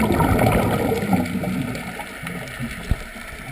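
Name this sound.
scuba bubbles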